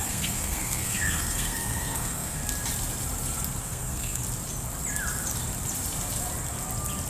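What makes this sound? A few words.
rooster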